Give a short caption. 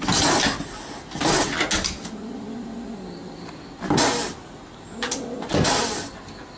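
Domestic cat yowling at a dog, three drawn-out wails that sink in pitch, broken by several short sharp hisses, which are the loudest sounds.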